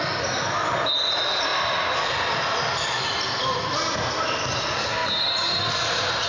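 A basketball bouncing on a hardwood gym court amid players' voices, all echoing in a large hall. A thin high tone sounds about a second in and again from about five and a half seconds in.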